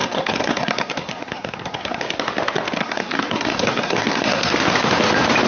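Hands slapping thighs and clapping in a fast, irregular patter of sharp slaps. It dips about one and a half seconds in and then builds again.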